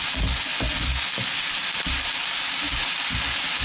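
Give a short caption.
Flaked halibut, onion and tofu sizzling steadily as they fry in an enamelled pan, stirred and turned with a silicone spatula, with irregular soft knocks as the spatula works through the food against the pan.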